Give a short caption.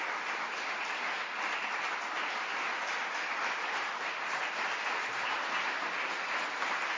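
Audience applause.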